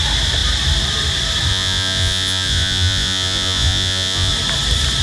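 Insects droning steadily on one high pitch, with a low rumble underneath.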